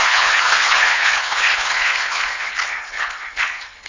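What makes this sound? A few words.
applause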